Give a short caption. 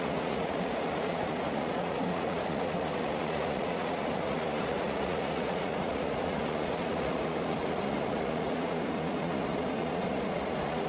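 Freight train's container wagons rolling past at speed on the track beside the platform: a steady, unbroken noise of wheels running on rail.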